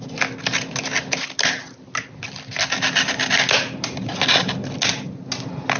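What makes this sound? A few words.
lathe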